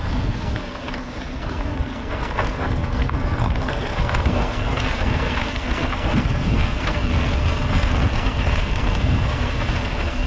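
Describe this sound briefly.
Continuous wind buffeting on an action-camera microphone, with the rumble and rattle of a mountain bike rolling over a dirt trail.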